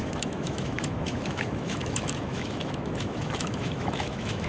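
Bare feet wading through shallow seawater, a steady sloshing dotted with small splashes and drips, with a hand splashing into the water near the end. Wind on the microphone underneath.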